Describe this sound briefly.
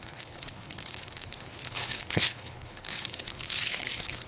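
Thin clear plastic bag crinkling in irregular bursts as it is handled, pulled over a small pie candle and gathered shut, with quieter pauses between bursts.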